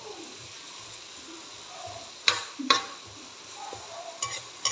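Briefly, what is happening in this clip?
Metal ladle scraping and knocking against a wok as diced potatoes and carrots are stirred, over a steady sizzle of vegetables browning in hot oil. The knocks come irregularly, often in quick pairs.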